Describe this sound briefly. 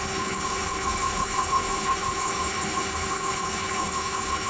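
A large vertical band saw runs and rips a log lengthwise into slabs.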